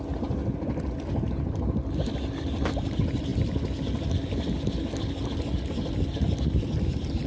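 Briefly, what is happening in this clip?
Muffled rubbing and knocking of a phone microphone pressed against shirt fabric, over a steady low hum and a faint high whine.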